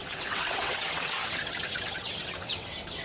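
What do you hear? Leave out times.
Handfuls of fresh watercress rustling and being pushed down into a large aluminium pot of hot water, with the water splashing and bubbling.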